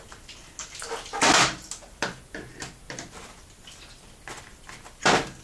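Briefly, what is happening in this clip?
A few short knocks and clatters of steel pliers against the hammer and the plastic tub of oil it lies in.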